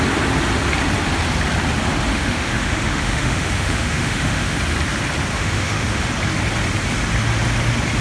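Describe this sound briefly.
Steady outdoor background noise.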